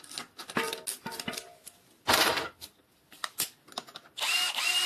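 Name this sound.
power drill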